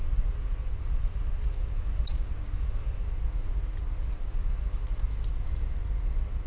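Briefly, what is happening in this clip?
Computer keyboard keystrokes and mouse clicks, scattered and irregular.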